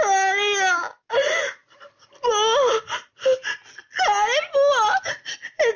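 A girl wailing and sobbing: long, pitched cries that waver, break off and start again several times.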